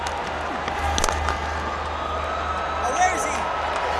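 A cricket bat striking the ball once with a sharp crack about a second in, a straight drive, over a steady hum of stadium crowd noise.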